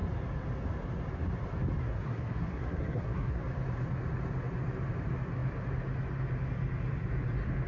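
Steady road noise inside a moving car's cabin: tyre and engine rumble, with a low steady hum that becomes stronger about halfway through.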